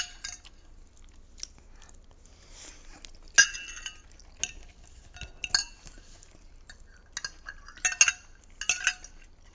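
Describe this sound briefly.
Metal forks tapping and scraping against glass bowls as rice is scooped up, in irregular clusters of sharp clinks that ring briefly, with quieter pauses between.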